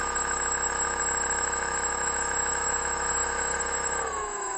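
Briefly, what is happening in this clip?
Multiplex FunCub's electric motor and propeller whining steadily at low throttle as the floatplane taxis on the water.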